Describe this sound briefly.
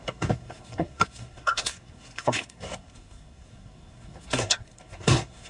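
Handling sounds from making crepes on an electric crepe maker: irregular knocks and taps as the pan and crepes are handled.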